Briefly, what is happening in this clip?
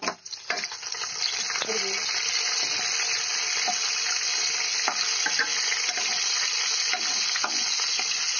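Chopped garlic with cumin and mustard seeds frying in hot oil in a kadai.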